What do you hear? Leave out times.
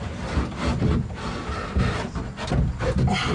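Plywood cabinet parts being handled, with irregular knocks and scraping of wood on wood.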